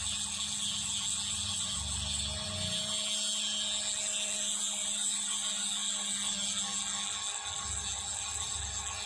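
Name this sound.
rotary drill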